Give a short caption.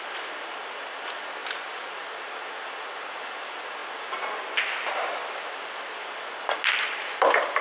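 Pool balls clicking.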